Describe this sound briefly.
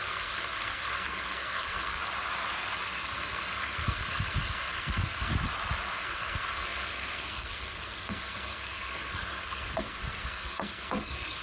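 Pork shoulder steaks sizzling steadily in oil, butter and their own juices as the liquid in the pan cooks off.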